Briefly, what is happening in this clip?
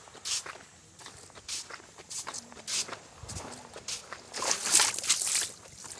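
Footsteps on beach sand, a short crunch with each step, while walking along the water's edge.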